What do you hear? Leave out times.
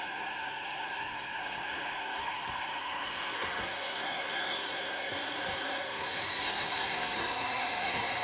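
A few light handling knocks.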